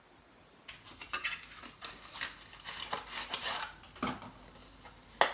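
Cardboard sunglasses box being handled and opened: a run of taps and scrapes from the packaging starting about a second in, with a sharp click near the end.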